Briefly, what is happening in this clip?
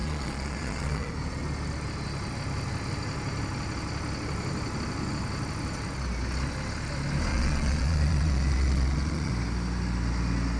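Diesel engine of a single-decker bus running as it pulls away and drives off, amid street traffic.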